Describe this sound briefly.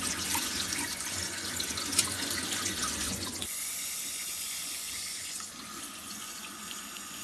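A low steady hum with a few sharp clicks.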